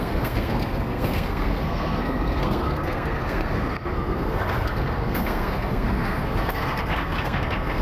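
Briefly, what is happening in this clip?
A long train of open-top freight wagons rolling past close by: a steady, loud rumble of wheels on the rails, with the clatter of wheels running over the rail joints.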